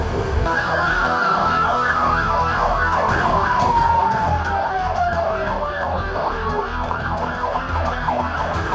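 Emergency vehicle siren in a fast yelp, rising and falling about three times a second, starting about half a second in. A second siren tone slides slowly down in pitch over several seconds, over a low street rumble.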